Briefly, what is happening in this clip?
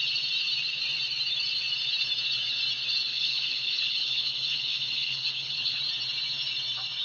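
Cicadas singing.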